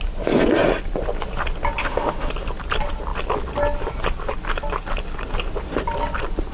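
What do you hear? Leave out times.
Close-miked eating of cream pasta.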